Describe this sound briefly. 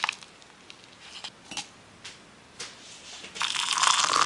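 Rustling and tapping as a cardboard tea box is handled.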